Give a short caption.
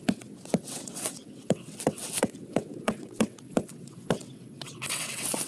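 Hatchet chopping into a tree trunk.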